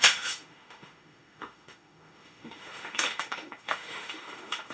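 A string of sharp taps and clicks, with one loud crack about a third of half a second in and a quicker run of taps in the second half.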